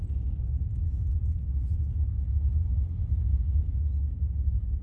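Steady low rumble of a van driving, heard from inside the cabin.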